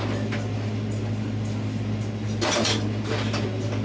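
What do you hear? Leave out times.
Dishes and utensils clattering in a kitchen sink as they are washed by hand.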